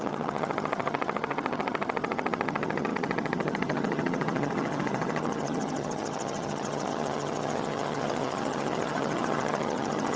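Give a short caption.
Helicopter noise heard from aboard the helicopter.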